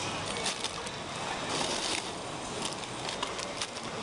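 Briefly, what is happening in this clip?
Continuous crinkling and crackling of plastic bags of cut fruit being handled in a plastic basket resting on crushed ice, with many small sharp crackles throughout.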